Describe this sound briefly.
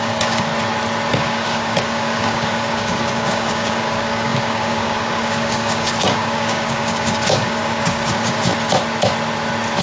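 Irregular sharp knocks and clatters of a knife and plastic cutting board as a red onion is peeled and cut.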